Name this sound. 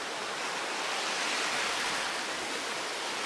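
sea waves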